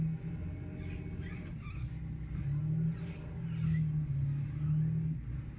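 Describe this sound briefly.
Diesel engine of the TLAV (an M113-based tracked vehicle) towing an M548 tracked cargo carrier. The engine runs with a steady low drone and swells in revs several times.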